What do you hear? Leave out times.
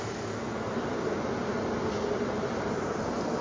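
Steady drone of an airliner cabin, heard inside the lavatory.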